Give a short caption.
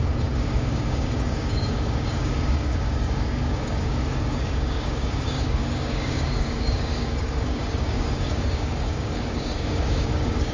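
Steady, loud low rumble of engine and road noise heard from on board an Isuzu FRR33 school bus driving on the highway.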